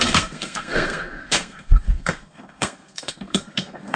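Cardboard gift box being torn open by hand: scattered rips, rustles and sharp taps and clicks at an uneven pace.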